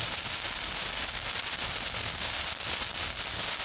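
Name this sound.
fuse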